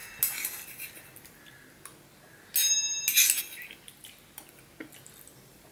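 Steel spoon scraping and clinking against a small metal bowl while scooping up rice pudding. Several clinks near the start and a louder one about two and a half seconds in, each leaving the bowl ringing briefly, then a few faint taps.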